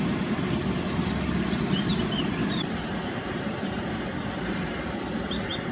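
Steady low rush of river water pouring over a weir, with small birds chirping in short, high calls throughout.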